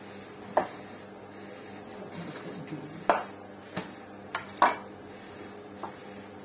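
A butcher's knife cutting bone-in meat on a wooden chopping block. The blade and the cut pieces knock on the wood about six times, sharp and irregular, over a low steady hum.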